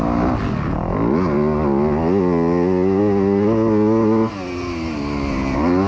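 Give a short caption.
2024 Yamaha YZ250F's 250 cc four-stroke single-cylinder engine revving up and down as the bike is ridden hard, from the rider's helmet camera.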